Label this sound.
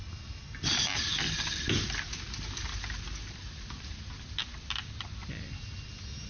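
bang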